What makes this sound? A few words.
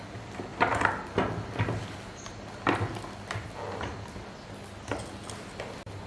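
chainsaw parts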